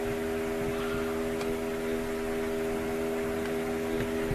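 Steady electrical hum made of several even pitches, background room tone of the recording.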